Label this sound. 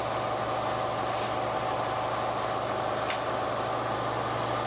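bus engine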